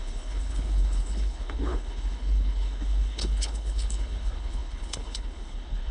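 Metal leash snap and collar hardware clinking and jingling a few times as the dog moves on the leash, over a steady low rumble.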